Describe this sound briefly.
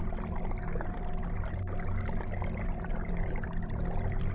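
Aquarium filter running: a steady pour and trickle of water over a low, constant hum.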